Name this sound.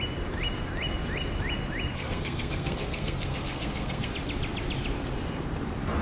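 car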